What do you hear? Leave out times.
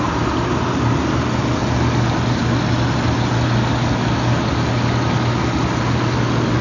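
Artesian Spas South Seas 748B hot tub with its jet pumps running: water churning and bubbling over a steady pump motor hum.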